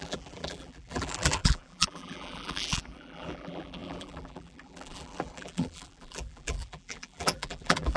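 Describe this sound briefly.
Hand ratchet clicking in irregular runs, with metal clinks and knocks from the socket and bolt, as a long bolt is worked loose under a car's dashboard.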